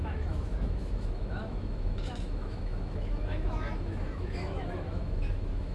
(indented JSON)
{
  "title": "cologne, breite strasse, duMont caree, eisladen - cologne, breite strasse, dumont caree, eisladen",
  "date": "2008-08-02 14:33:00",
  "description": "starker andrang am eisladen, nachmittags\nsoundmap nrw: social ambiences/ listen to the people - in & outdoor nearfield recordings",
  "latitude": "50.94",
  "longitude": "6.95",
  "altitude": "57",
  "timezone": "Europe/Berlin"
}